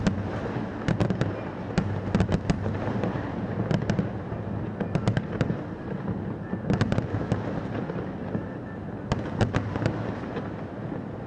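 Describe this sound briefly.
Fireworks display: a dense, continuous run of sharp bangs and crackling bursts over a low rumble. It starts suddenly just after the opening and has several louder flurries.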